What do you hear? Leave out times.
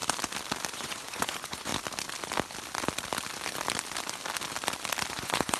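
Heavy rain falling on a tent, heard from inside.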